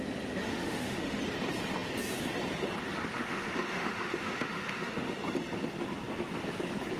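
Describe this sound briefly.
Freight train passing close.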